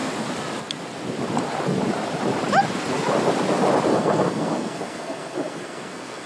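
Shallow surf washing up over sand, the rush of foam swelling in the middle, with wind buffeting the microphone. A short rising squeak about two and a half seconds in.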